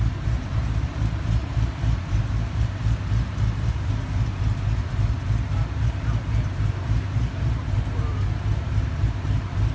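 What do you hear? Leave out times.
LS1 V8 engine of a 2001 Camaro Z28, with CNC-ported heads, a COMP hydraulic roller cam, Hooker headers and dual exhaust, idling steadily through the exhaust with a deep rumble and a regular pulse.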